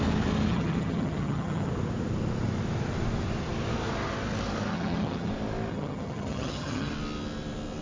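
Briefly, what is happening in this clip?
Several motorcycles passing one after another through a corner, their engines rising and falling in pitch as the riders roll off and accelerate.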